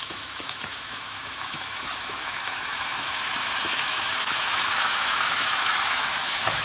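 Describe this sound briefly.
Washed rice and almonds sizzling in hot oil and butter in a coated frying pan as the rice is toasted for pilaf, stirred with a wooden spoon that clicks now and then against the pan.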